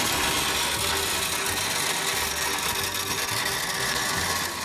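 Wood pellets pouring from a paper bag into a pellet smoker's metal hopper: a steady rushing rattle of many small pellets hitting the hopper and each other.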